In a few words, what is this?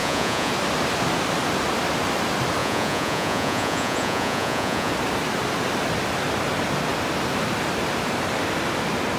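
ambient noise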